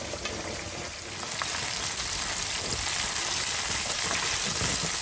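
Pieces of Bombay duck (cá khoai) frying in hot oil: a steady sizzle that grows louder about one and a half seconds in.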